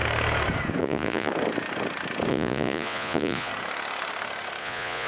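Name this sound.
vehicle engine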